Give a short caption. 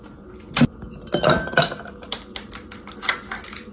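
Glassware and ice handled on a countertop: ice cubes clinking into heavy glass tumblers and glasses knocked against the counter.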